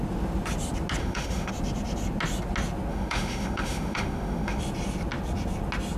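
Chalk writing on a chalkboard: a string of short, sharp taps and scratches as letters are written, thickest in the first four seconds and sparser after.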